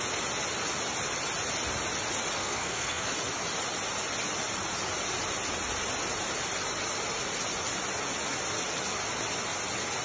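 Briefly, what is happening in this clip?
Heavy rain falling, a steady, even hiss that holds at the same level throughout.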